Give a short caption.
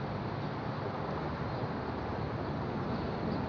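Steady rumble of road traffic passing over the BR-101 highway bridge, heard from beneath the bridge deck.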